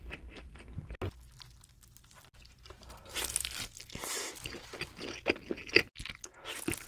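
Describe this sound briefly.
Close-miked eating: wet chewing and crunching of a cheeseburger.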